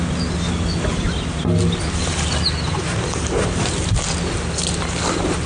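Outdoor ambience: faint bird chirps over a low steady hum, with a few short knocks, the loudest about one and a half seconds in.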